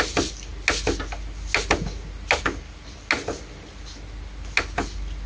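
Plastic navigation key on a Samsung Xpress M2675F laser printer's control panel clicking under repeated presses while scrolling through its service menu: about six short, sharp clicks, one every second or less, with a longer pause near the end.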